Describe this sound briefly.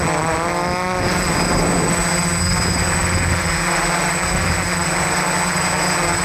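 Four SunnySky 980KV brushless motors of an F450 quadcopter spinning 10-inch propellers, heard close up from the camera on its frame.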